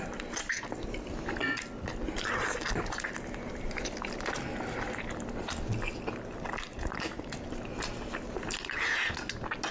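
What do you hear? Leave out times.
Close-miked, wet biting and chewing of sticky braised pork meat torn off the bone, with irregular mouth smacks and clicks throughout.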